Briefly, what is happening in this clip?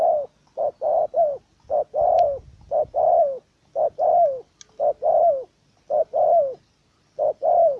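Spotted doves cooing.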